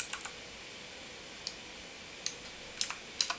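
Typing on a computer keyboard: a quick run of keystrokes at the start, then single key clicks spaced out through the rest.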